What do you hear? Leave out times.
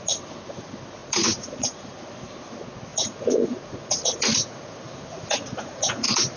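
Irregular clicks of a computer mouse and keyboard keys, a few at a time with short gaps.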